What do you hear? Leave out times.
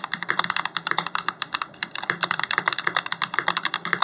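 Continuous typing on a compact mechanical keyboard fitted with Ashkeebs Amethyst tactile switches, lubed and on 63 g springs.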